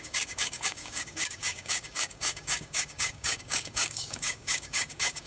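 Knife blade scraping the scales off a whole raw fish in a metal basin, in quick, even strokes, about four a second.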